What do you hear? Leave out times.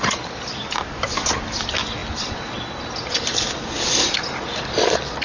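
Eating at a seafood hotpot: chewing, with irregular sharp clicks and taps of chopsticks and metal spoons against bowls and the pot.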